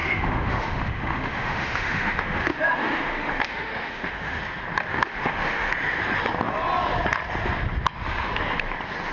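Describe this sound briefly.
Ice hockey heard from a skating player's camera: skate blades scraping and carving the ice, with sharp clicks of sticks and puck throughout.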